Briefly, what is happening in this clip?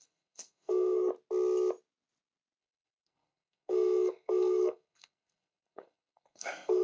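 Telephone ringback tone.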